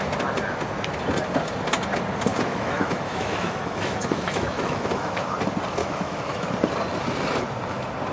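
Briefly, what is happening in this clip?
A horse's hoofbeats on sand arena footing as it canters and jumps a course, over a steady background noise with faint voices.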